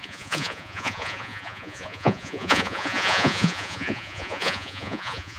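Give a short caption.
Small outrigger fishing boat at sea: water lapping against the hull, with irregular knocks and clatter from handling inside the boat.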